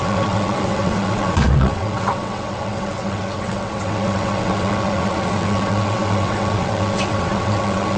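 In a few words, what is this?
cooking pot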